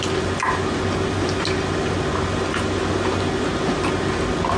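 A few faint, wet clicks and squelches, the clearest about half a second in, as fingers work a piece of lobster meat in a bowl of sauce and lift it out.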